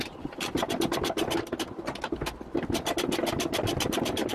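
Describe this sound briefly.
Hand tools working on the bolts of a bus seat's fittings: fast ratchet clicking in long runs, with metal clinks and scraping between them.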